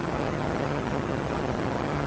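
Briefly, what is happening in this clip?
Creek water rushing through shallow white-water rapids, a steady, even rush that never lets up.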